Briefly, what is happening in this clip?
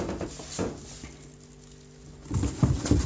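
British shorthair kitten playing rough with a feather wand toy: irregular scrabbling, scratching and thumps of paws and claws on a cardboard box and floor, with rustles and clatter.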